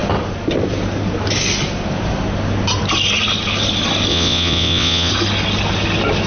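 Espresso machine steam wand hissing as it steams oat milk in a stainless steel jug: a short burst about one and a half seconds in, then a longer hiss with a steady high whistle from about two and a half seconds in to about five and a half. A low machine hum runs underneath, with a couple of metal clinks near the start.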